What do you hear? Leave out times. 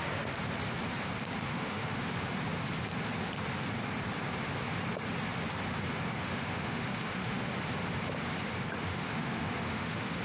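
Steady hiss of a wood fire and the flowing creek beside it, broken by a few sharp knocks of a cleaver cutting oranges on a wooden cutting board.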